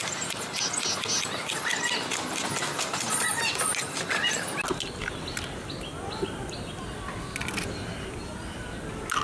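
Kitchen knife chopping green herbs on a plastic cutting board: quick, even chops, about four a second, for roughly the first half. After that it goes quieter, with one sharp click near the end.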